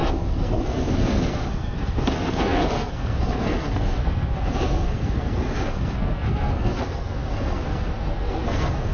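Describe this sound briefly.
Wind rushing over the microphone of a snowboarder's helmet or chest camera at speed, mixed with the board's edge scraping across packed snow.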